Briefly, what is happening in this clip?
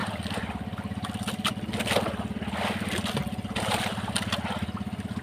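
Water lapping against an outrigger boat's hull with scattered small knocks.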